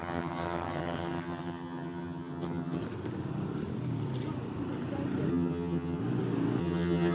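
A motorcycle engine on the road, growing louder over the last couple of seconds as it approaches, over a steady low rumble.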